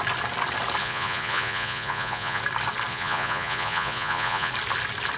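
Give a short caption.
Chicken wings deep-frying in hot oil in a pan, a steady sizzle with continuous small crackles.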